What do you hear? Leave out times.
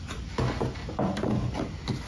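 Cardboard packaging being handled on a table: irregular soft knocks and scrapes as the lid of a small box is worked open.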